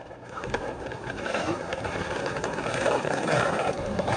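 Skateboard wheels rolling on concrete, a steady rumble that grows louder as the board comes closer, with a couple of sharp clicks near the start.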